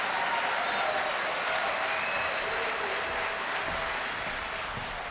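An audience applauding steadily, the applause thinning and fading toward the end.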